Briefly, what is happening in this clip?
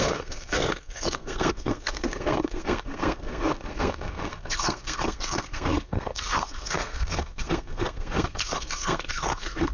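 Thin, brittle balloon ice being bitten and chewed close to the microphone: a dense, continuous run of sharp crunches and crackles as the sheets snap.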